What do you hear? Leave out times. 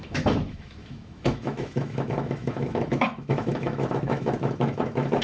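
Close-miked chewing of crunchy food: many small crunches and wet mouth clicks.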